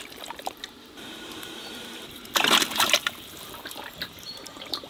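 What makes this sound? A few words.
rooster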